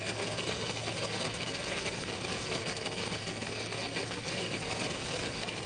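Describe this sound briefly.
Sprint car engines running steadily at low revs, an even drone that neither rises nor falls, heard from inside the open cockpit with the car alongside close by.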